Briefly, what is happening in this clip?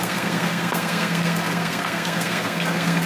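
Room tone.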